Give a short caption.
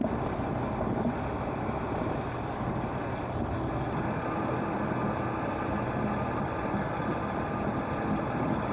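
Semi truck's diesel engine running at low speed, heard from inside the cab.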